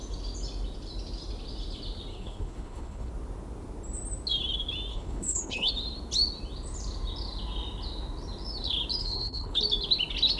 Fen Covert, Suffolk, UK - Two Robins sing in the damp dusk woodlands
This a spooky place, especially at dusk. It is wet and marshy. Fallen trees grow twisting branches that slither over each other. White birch trunks almost glow in the fading light. Breaths of wind occasionally pass by leaving errie stillness in their wake.